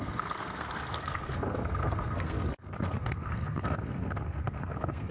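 Motorcycle engine running while riding over a dirt road, mixed with wind rumble on the microphone. The sound drops out for an instant about three seconds in.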